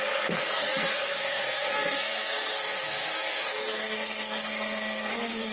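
Small handheld Xtreme Challenge rotary drill running at high speed, its fine bit grinding into a glass wine bottle to engrave it: a steady, high-pitched whine. About four seconds in, the whine shifts and gets a little louder, and a low hum joins it.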